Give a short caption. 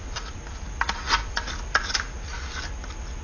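A wooden stir stick scraping and clicking in a small cup as a mixture is stirred.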